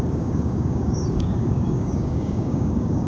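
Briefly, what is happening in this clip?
Many birds chirping and calling in short, overlapping notes from the reeds and trees along a lakeshore, over a steady low rumble.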